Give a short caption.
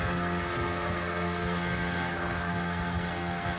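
Small fishing boat's engine running steadily with an even hum.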